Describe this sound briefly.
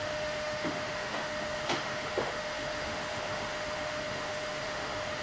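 Bagless canister vacuum cleaner running steadily, its floor brush worked over a wooden floor, with a steady whine above the rush of air and a few light clicks.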